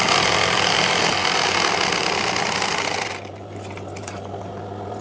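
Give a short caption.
Mona sewing machine stitching in short runs.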